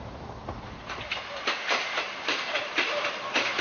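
Wind rumble on the microphone, then from about a second in an approaching railcar: irregular sharp clicks of its wheels over the rail joints, several a second.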